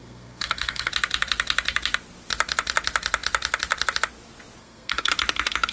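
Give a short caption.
Typing in short bursts on a Planck Hi-Pro mechanical keyboard with Gateron Cap Yellow linear switches.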